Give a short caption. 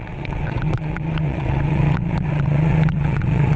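Heavy rain falling on a flooded street, a steady wash of noise with many scattered sharp taps.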